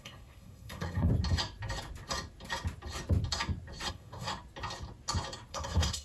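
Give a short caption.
Park Tool TS-4.2 truing stand handled and adjusted by hand: irregular clicks, knocks and rubbing of its metal parts.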